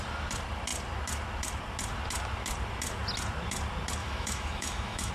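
Hammer striking metal in a steady run of sharp blows, about three a second, each with a short ring.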